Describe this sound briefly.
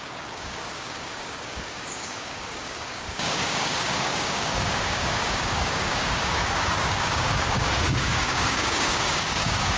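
Steady hiss of rain falling on floodwater, jumping in level at several cuts.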